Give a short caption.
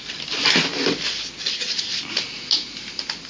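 Handling noise from opening a black hard plastic equipment case and lifting small cardboard boxes out of it: clicks and knocks of the case latches and lid, with crinkling and scraping of cardboard and packing paper.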